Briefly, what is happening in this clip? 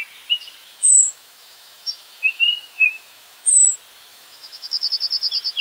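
Several small songbirds singing and chirping.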